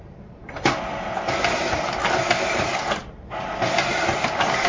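Epson FastFoto FF-680W sheet-fed photo scanner set to 300 dpi, feeding and scanning a stack of prints. A click about a second in starts a steady mechanical run, which breaks off briefly a little past three seconds between one print and the next, then resumes.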